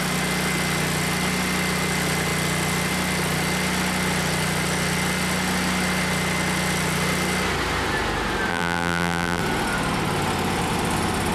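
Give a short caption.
Miller Bobcat 250 generator's 20 hp Kohler twin-cylinder overhead-valve engine running steadily after a cold start on the choke.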